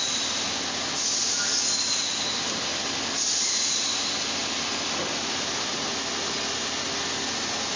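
Steady factory machinery noise: a continuous hum and hiss with a low tone underneath. A sharper, higher hiss cuts in about a second in and stops about two seconds later.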